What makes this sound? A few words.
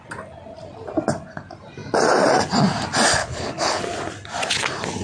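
baby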